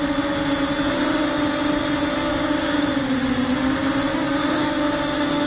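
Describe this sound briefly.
Electric motors and propellers of an FPV racing quadcopter on a Blackout Super Mini-H frame, whining steadily as it flies, heard close from on board. The pitch rises and falls with the throttle.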